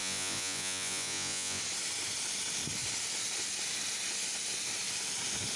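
Compressed-air spray gun hissing steadily as it sprays a thick coat of paint.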